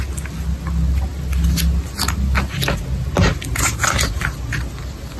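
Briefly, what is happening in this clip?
Polymer banknotes and clear plastic sleeves being handled: faint crinkling with scattered clicks.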